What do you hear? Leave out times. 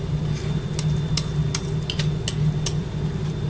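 Sharp, irregular clicks of a metal whisk tapping and scraping against the glass baking dish and mixing bowl as cake batter is scraped out.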